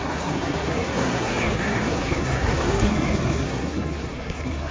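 Road traffic going by: a steady rushing noise with a low rumble, with a few short high chirps in the middle.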